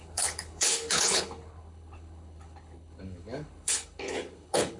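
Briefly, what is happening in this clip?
A spanner and long-nose pliers working small bolts on a moped's rear suspension: light metal clicking.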